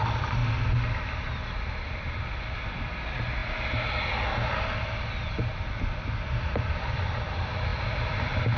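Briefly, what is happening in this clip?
Road traffic crossing an intersection: a box truck and cars driving past one after another, each rising and fading, over a low steady rumble.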